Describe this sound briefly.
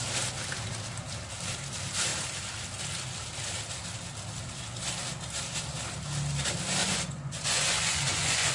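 Banana leaves and a plastic glove rustling and crinkling as the leaves are folded around the dough, with a steady crackle throughout.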